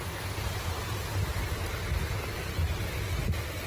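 Hurricane wind and heavy rain: a steady hiss of rain with gusty low rumbling of wind buffeting the microphone, and a brief low thump about three and a half seconds in.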